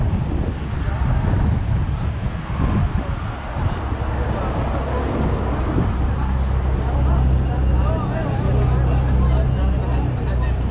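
Street traffic with wind buffeting the microphone and indistinct voices nearby; from about six seconds in, a steady low engine hum joins as a city bus draws close.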